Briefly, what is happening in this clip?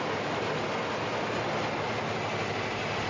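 SAFO DNAA 140 log rounding machine running empty.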